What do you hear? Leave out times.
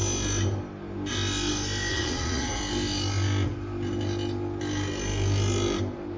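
Electric motor of a homemade bench sharpener running with a steady hum.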